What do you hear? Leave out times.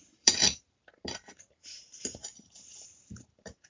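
A man chewing and crunching a mouthful of puff-pastry pork roll, with irregular clinks and scrapes of a knife and fork cutting on a plate.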